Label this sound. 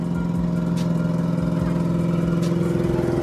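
car engine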